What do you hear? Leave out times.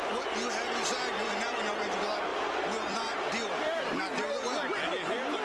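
Boxing arena crowd, many voices shouting over one another: an angry reaction to a fighter who has quit between rounds.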